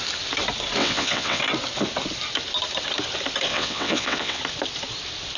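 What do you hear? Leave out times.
Food and oil sizzling over a charcoal grill, a steady crackling hiss.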